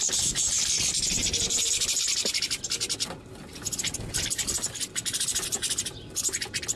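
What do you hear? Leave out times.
European goldfinch singing: several long bouts of rapid, high twittering.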